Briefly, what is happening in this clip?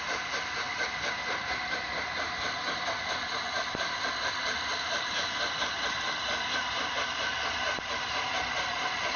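Steam-hauled train behind the LNER A3 locomotive Flying Scotsman running on the rails.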